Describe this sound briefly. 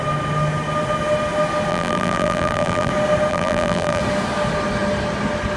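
NS class 186 TRAXX electric locomotive pulling its intercity coaches past at low speed. A steady multi-tone whine from the locomotive fades as it goes by, while a lower hum climbs in pitch as the train picks up speed, over the rumble of the wheels on the track.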